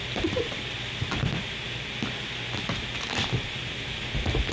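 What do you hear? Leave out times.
A kitten scrabbling about on a fabric couch: irregular soft taps and scuffs of its paws and claws on the upholstery.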